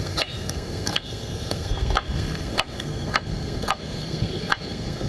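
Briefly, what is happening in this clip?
Kitchen knife slicing a carrot on a wooden cutting board.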